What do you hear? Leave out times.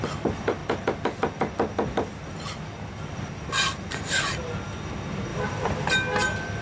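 Chinese cleaver chopping marinated meat on a thick round wooden chopping block: two quick runs of knocks and single chops between them, over a steady low hum.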